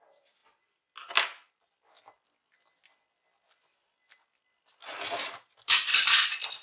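Handling noise from work on a laptop display assembly: a brief clatter about a second in, then a longer, louder spell of clatter and scraping from about four and a half seconds in, with a few faint ticks between.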